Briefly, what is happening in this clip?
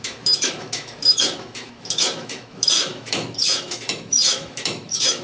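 Motorcycle lift being jacked up under a motorcycle.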